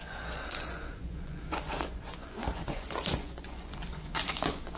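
Utility knife cutting the tape seal of a cardboard box, with scraping and a run of sharp clicks and taps in the second half as the blade and box are worked.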